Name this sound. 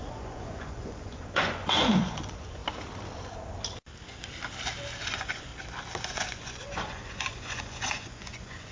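kick scooter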